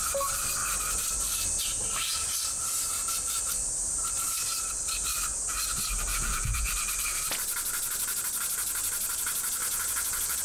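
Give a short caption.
600-grit waterproof sandpaper rubbed rapidly back and forth over a stainless steel mini sierra cup, wet-sanding it: a continuous fast scratching of abrasive paper on metal.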